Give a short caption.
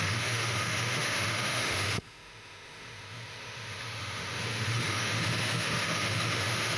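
Electric train running at speed, heard from inside the driver's cab: a steady rush of rolling and wind noise over a low hum.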